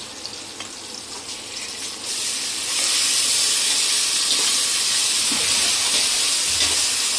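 Onion-tomato masala frying in oil in a stainless steel pot. The sizzle swells and turns loud about two seconds in, as green chilli, coriander and curry leaf paste is stirred in with a metal ladle. A few light clicks of the ladle against the pot are heard.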